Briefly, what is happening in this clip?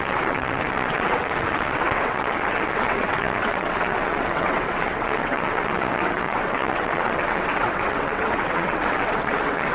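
Large audience applauding.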